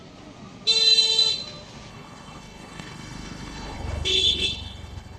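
A vehicle horn tooting twice: a short toot about a second in and another about four seconds in. Between them comes the noise of a passing vehicle, which swells up to the second toot.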